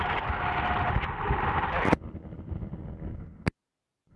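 Steady engine and airflow noise of the aircraft filming from the air, with a faint steady whine, cut off sharply about one and a half seconds in. After it comes much fainter noise, a click, a brief moment of total silence and another click.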